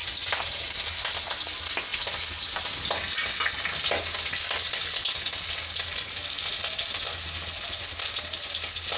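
Curry leaves, green chillies and asafoetida sizzling in hot refined oil in a kadai, with frequent sharp crackles and pops as the tempering fries.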